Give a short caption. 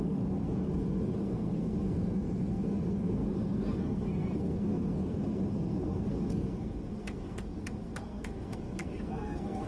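Cabin noise of a Boeing 757-200 during its landing rollout: a loud, steady engine and runway roar with a low hum.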